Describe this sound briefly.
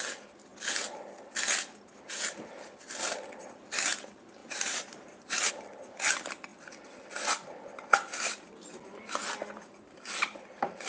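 Tupperware Spiraliseur Junior, a hand-held pencil-sharpener-style spiralizer, shaving a courgette into ribbons.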